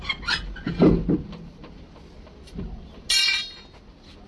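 Metal knocks and clanks from work on truck parts, with a heavy thud about a second in and one loud ringing metal strike a little after three seconds.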